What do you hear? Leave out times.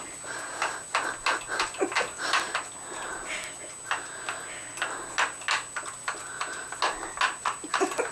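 A Boston terrier and a Yorkshire terrier licking ice cream out of small plastic cups on a tile floor.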